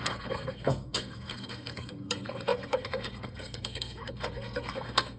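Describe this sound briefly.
A whisk clicking and scraping rapidly against a bowl as sourdough starter is mixed into water.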